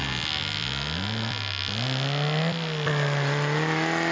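Tractor engine revving, its pitch rising and falling several times, then holding steady at high revs for the second half.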